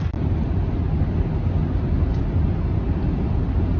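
Car interior road noise while driving: a steady low rumble of tyres and engine heard from inside the cabin, with a sharp knock at the very start.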